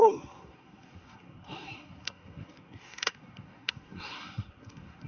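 A man's short high-pitched exclamation, then heavy breaths and exhales as he is out of breath from landing a catfish, with three sharp clicks in between.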